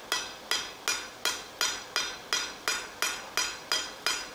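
Blacksmith's hand hammer striking a hot bar on the anvil in a steady rhythm, about three blows a second, each with a short bright metallic ring. The blows are rounding up a forged tenon.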